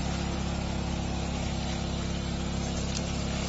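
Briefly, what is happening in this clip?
Strong jet of water from a hose spraying over leafy guava trees: a steady hiss, with a faint steady hum underneath.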